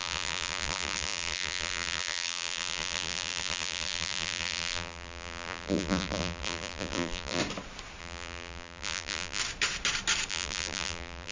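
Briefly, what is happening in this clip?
Paintbrush bristles scrubbing a first coat of paint into a textured wall: a steady, scratchy brushing made of many quick strokes.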